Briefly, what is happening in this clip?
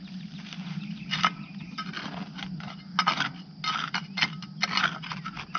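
Small garden shovel scraping and dirt being packed into concrete block hollows.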